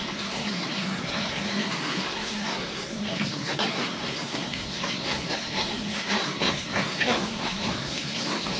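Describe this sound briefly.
Tap water running from a hose into a plastic basin while hands wash vegetables in a plastic colander, with steady splashing and small knocks.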